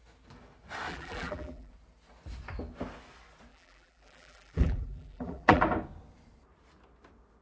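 Plywood kitchen cabinet carcass being handled and shifted: scraping and rubbing of wood, then hollow wooden thunks, the two loudest about four and a half and five and a half seconds in.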